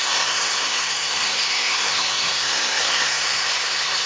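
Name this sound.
electric motor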